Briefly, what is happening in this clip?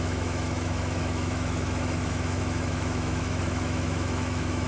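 Semi truck's diesel engine idling steadily.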